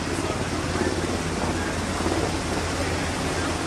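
A Navy H-60 Seahawk helicopter hovering close by, giving a steady low rotor drone with a rushing noise over it.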